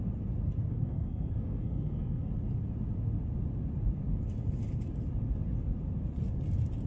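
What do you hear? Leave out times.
Steady low rumble of an Airbus A320's jet engines and rushing air, heard inside the passenger cabin during the climb.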